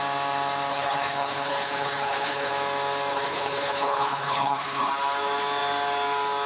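Tormach 770 CNC mill milling an aluminum block under coolant spray: a loud, steady machining whine made of several tones, which shifts in pitch about four and a half seconds in.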